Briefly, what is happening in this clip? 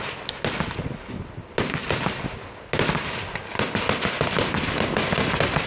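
Aerial fireworks shells bursting.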